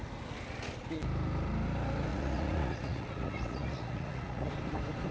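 Yamaha MT-15's 155 cc single-cylinder engine running as the motorcycle is ridden along a road, with a low rumble of wind and road noise. The engine sound swells for a stretch between about one and three seconds in.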